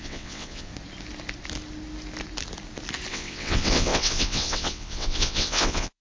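Textured rubber-gloved fingers rubbing and crinkling against a scooter's wiring harness, with small clicks and scrapes. About three and a half seconds in, the handling noise gets much louder and rougher as the wires are pressed close to the microphone, then it cuts off abruptly.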